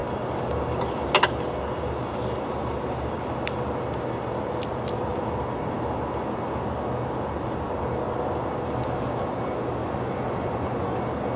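Food-handling sounds over a steady background hiss: a sharp click about one and a half seconds in, a few light ticks, and the plastic film on a tray of marinated pork belly crinkling near the end as it is picked up.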